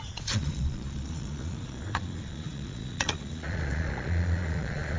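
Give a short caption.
Metal clinks, taps and light scrapes of a small canister gas stove being handled and fitted to its fuel canister.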